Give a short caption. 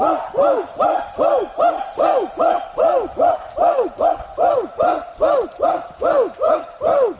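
A group of men chanting a rhythmic war cry in unison.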